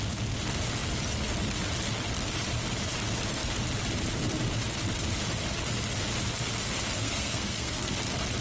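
Steady engine and road rumble inside a moving car, with a hiss of rain and wind on the vehicle.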